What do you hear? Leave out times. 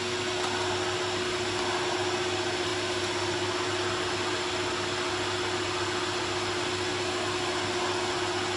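Canister vacuum cleaner running steadily as it is pushed over the floor: an even rushing noise with a steady hum.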